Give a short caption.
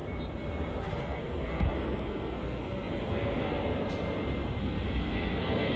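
Jet airliner's turbofan engines roaring as it departs.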